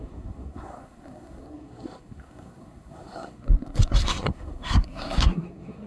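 Maine Coon kitten purring close to the microphone, with a short run of loud knocks and rubbing from about three and a half seconds in as the kitten's fur presses against the microphone.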